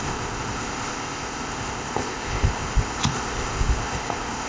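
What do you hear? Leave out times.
Honeybees buzzing steadily around an open hive, with a few sharp clicks as a hive tool pries at the wooden frames.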